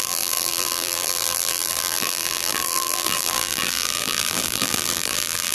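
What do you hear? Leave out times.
Stick (arc) welder crackling and hissing as steel rods of a frame are welded at their joints, with many sharp ticks and taps.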